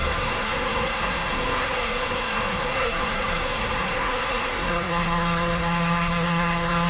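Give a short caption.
Cooling fans on a Creality CR-6 3D printer's hotend whirring steadily, with several steady tones over a hiss.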